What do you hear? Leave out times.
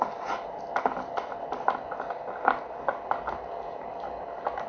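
Gloved hands handling a gel top coat bottle and a plastic nail tip on a crystal display stand: a scatter of light, irregular clicks and taps as the bottle's brush cap is unscrewed, over a steady faint hum.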